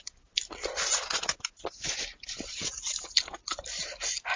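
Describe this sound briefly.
Close-miked chewing and biting of braised pig tail: wet mouth sounds with irregular clusters of sharp clicks, coming and going in short runs.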